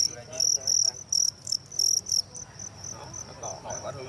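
Male fighting field crickets chirping: loud, short, high-pitched chirps about three a second, which stop about two and a half seconds in.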